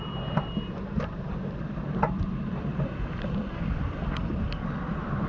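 Steady low rumble of a livestock lorry's engine running, with a few light clicks and knocks scattered through it.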